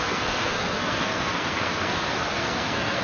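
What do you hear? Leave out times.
River rapids: white water rushing over rock in a steady, even rush that grows gradually louder.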